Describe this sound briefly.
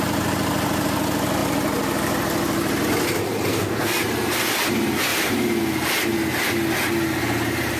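A truck engine running steadily.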